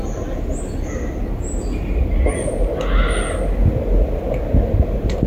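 Bird chirps and a harsh, caw-like bird call about two and a half seconds in, over a low steady rumble. A single sharp click sounds near the end.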